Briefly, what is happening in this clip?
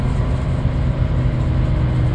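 BMMO D9 double-deck bus's diesel engine running under way, heard from inside the bus, with a steady low engine note and road noise.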